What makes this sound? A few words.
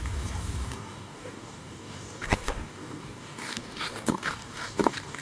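knife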